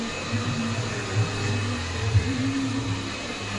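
Electric hair dryer blowing steadily, with a steady motor hum under the rush of air.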